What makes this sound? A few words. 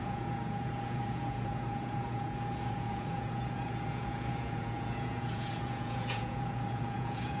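machine hum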